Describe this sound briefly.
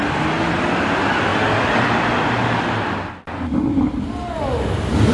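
A front-engined Ferrari V12 coupe pulls away through the gears, its engine note rising, over street traffic noise. After a sudden cut, an engine is revved, its pitch falling and rising again.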